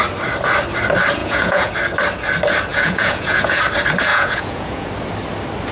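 Small hand plane shaving a wooden sheath blank in quick, short scraping strokes, about four a second. The strokes stop about four seconds in.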